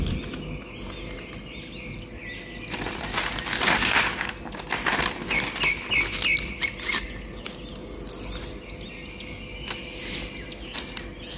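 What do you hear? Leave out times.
A sheet of thin printed sandwich wrapping paper being folded and creased by hand on a silicone mat, rustling and crinkling in stretches.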